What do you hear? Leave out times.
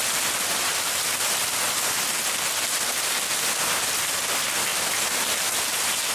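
Heavy rain pouring down steadily onto dense trees and foliage, an even, unbroken hiss of rainfall.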